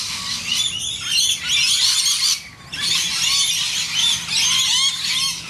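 A flock of parrots calling: a dense, continuous chorus of short high chirps and screeches, with a brief lull about two and a half seconds in.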